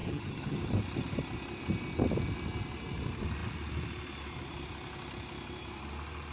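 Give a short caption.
Diesel double-decker bus running as it pulls slowly through the station.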